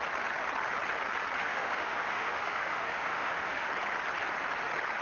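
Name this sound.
audience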